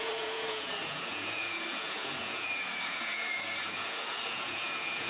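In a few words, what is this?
table saw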